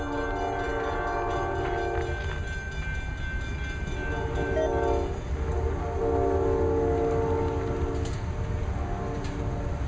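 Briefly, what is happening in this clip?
An approaching diesel locomotive's horn sounds four blasts.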